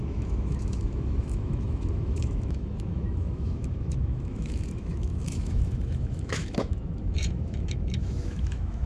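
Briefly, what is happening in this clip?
Wind rumbling on the microphone.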